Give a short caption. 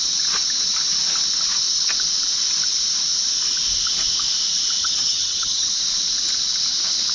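A steady, high-pitched drone of forest insects, with scattered rustling and snapping of ferns and undergrowth as they are pulled and gathered by hand.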